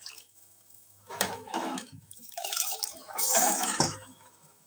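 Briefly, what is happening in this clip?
Thin gram-flour and yogurt batter sloshing and splashing in an aluminium pressure cooker as it is stirred with a metal ladle, in several bursts.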